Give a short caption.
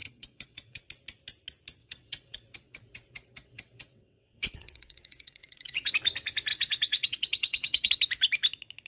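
Lovebird giving its long 'ngekek' chatter.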